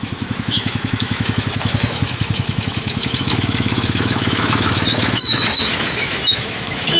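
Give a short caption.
Small engines of passing road traffic, led by a Tata Ace mini truck's engine chugging with a rapid pulse as it drives past close by, with motorcycles.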